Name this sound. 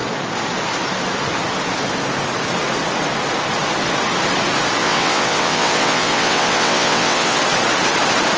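rain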